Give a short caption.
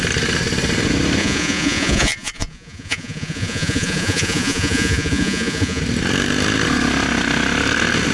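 Dirt bikes riding in a group, their engines running steadily.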